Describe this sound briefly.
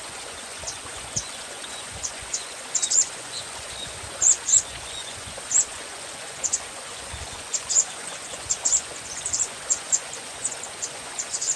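Running stream water with a sunbird (sogok ontong) calling over it in short, sharp, high chirps, singly and in quick clusters.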